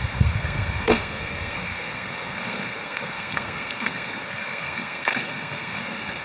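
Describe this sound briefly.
Axe chopping into a locust log: about nine sharp blows at uneven intervals.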